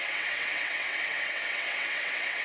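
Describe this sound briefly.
The onboard sound system of a Lionel O gauge Southern Pacific GS-4 #4449 model steam locomotive plays a steady hiss of steam while the engine stands idle, with a thin, high, steady tone above it.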